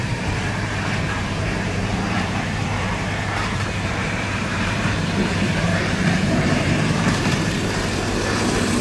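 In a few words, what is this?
model train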